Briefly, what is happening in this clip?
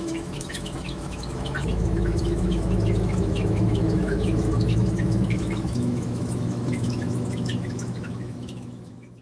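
Maltese puppies playing in a pen: scattered light clicks and taps.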